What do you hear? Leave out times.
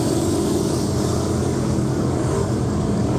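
Dirt-track stock car engines racing around the oval, a continuous engine drone from the field.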